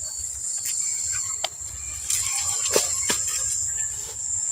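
Insects chirring, a faint steady high-pitched drone, with a few soft clicks in the middle, the sharpest about two and a half seconds in.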